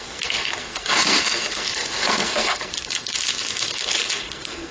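Plastic packaging crinkling and rustling in irregular crackles as items are handled and lifted out of a cardboard box, starting about half a second in and dying away near the end.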